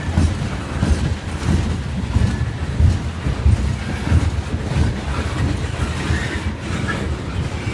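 CSX freight train's cars rolling past close by: a steady low rumble with irregular thumping of the wheels on the rails.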